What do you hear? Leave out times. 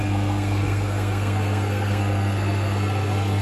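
Electric motor and belt-driven cutter spindle of a lathe wheel-cutting setup, running steadily with a strong low hum while cutting the teeth of a chronometer wheel.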